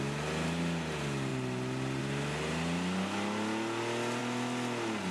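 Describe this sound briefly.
Pickup truck's 4.3-liter V6 running at a steady low speed.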